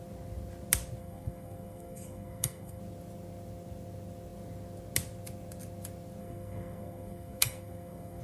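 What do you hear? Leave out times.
Fresh broccoli florets being snapped apart by hand over a wooden cutting board.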